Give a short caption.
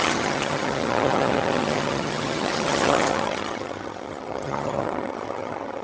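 Sea waves washing in over rocks on a pebble shore, swelling and ebbing several times.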